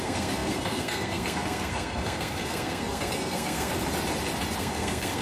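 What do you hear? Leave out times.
Freight train wagons rolling past at speed close by: a steady, unbroken noise of steel wheels running on the rails.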